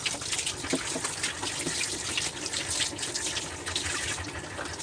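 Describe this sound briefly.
Hand-held shower head spraying water over a dog's wet coat, rinsing out shampoo, with water splashing and dripping onto a tiled shower floor in many small ticks.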